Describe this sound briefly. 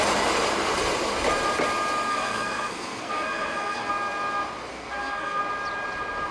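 Diesel railcar of the KTR001 'Tango Explorer' running.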